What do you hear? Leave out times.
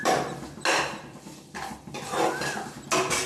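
Steel ladle scraping and knocking against the sides and bottom of an aluminium pressure cooker while stirring thick masala, in quick irregular clacks.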